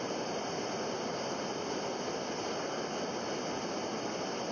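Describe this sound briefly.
Steady rush of fast-flowing river water, an even unbroken noise that does not change.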